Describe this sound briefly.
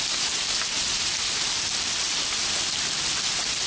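Heavy thunderstorm rain pouring down in a steady, dense hiss.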